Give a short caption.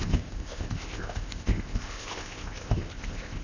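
Wind buffeting the microphone over a steady rumble of a small boat at sea, with scattered knocks and rattles as rope-mesh lobster pots are handled and stacked on deck.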